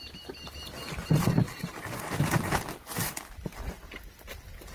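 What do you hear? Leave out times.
Bags of garden mix being handled in a plastic wheelbarrow: plastic rustling and dull knocks.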